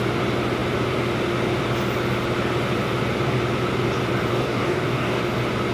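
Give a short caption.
Steady drone inside a waiting city bus: the idling engine and the air conditioning, with a constant low hum.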